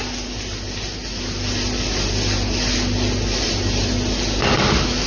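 Macaroni and diced turkey being tossed in a hot frying pan: a soft steady hiss and rustle, with two sharp knocks close together near the end.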